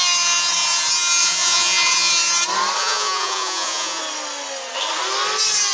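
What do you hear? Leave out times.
Electric hand planer cutting a bundle of narrow wooden strips in repeated passes. Its motor whine dips in pitch as the blades bite into the wood and rises again between strokes, several times over.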